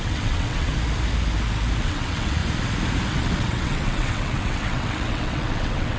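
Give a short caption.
City street traffic: a steady wash of passing cars and engines.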